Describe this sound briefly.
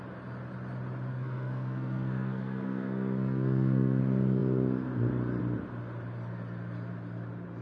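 A motor vehicle's engine approaching and passing close.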